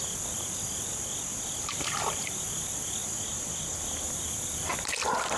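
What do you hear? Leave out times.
Crickets and other insects trilling steadily and high-pitched.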